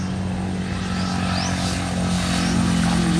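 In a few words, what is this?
engine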